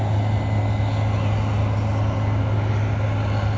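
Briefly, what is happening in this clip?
Case IH combine harvester running under load as it cuts and threshes wheat: a steady, deep engine drone with the continuous rush of the threshing machinery and a faint high whine above it.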